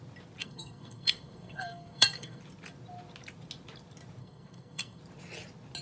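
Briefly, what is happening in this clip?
Metal fork clinking and scraping against a glass bowl of sautéed cabbage in broth, with close-up chewing and eating sounds in between. A handful of sharp clinks stand out, about four of them much louder than the rest.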